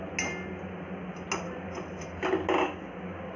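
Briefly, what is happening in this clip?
Wire-mesh skimmer clinking and knocking against a metal pan while jalebis are stirred in sugar syrup: a few separate clinks.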